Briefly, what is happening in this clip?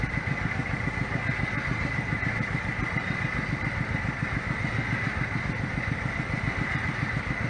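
Water-well drilling rig running steadily, its small horizontal single-cylinder diesel engine chugging with a fast even beat while the drill turns in the borehole. Drilling water sprays and splashes out around the drill head.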